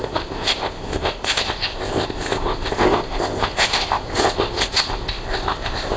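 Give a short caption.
A person slurping in strands of dressed kelp and chewing it with rice: an irregular, rapid run of mouth clicks and smacks.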